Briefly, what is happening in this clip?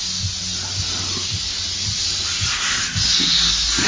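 Steady high-pitched hiss that slowly grows louder, with a faint low murmur underneath.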